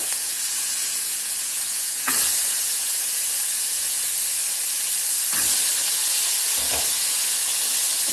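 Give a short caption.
Chopped onions, carrots and green beans sautéing in hot oil in a non-stick pan, a steady sizzle. A wooden spatula stirs them.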